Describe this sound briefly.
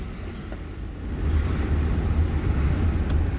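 Car interior: the engine running quietly while the car waits.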